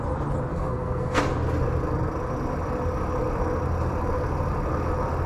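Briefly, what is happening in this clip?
Steady rumbling of a vehicle riding through a concrete storm-drain tunnel.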